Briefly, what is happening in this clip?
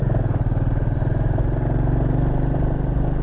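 Motorcycle engine running steadily under way, heard from the rider's seat.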